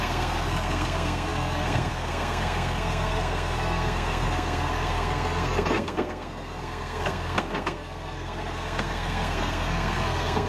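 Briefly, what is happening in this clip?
Side-loader garbage truck's diesel engine running steadily while the hydraulic arm lifts and empties green-waste wheelie bins, with sharp knocks and clatter of the bins and arm.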